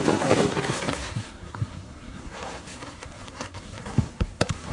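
Hunter's clothing and backpack rustling as he gets down onto frozen, snowy ground, dense for about the first second and a half. It then goes quieter, with a few light clicks and knocks near the end as gear is settled.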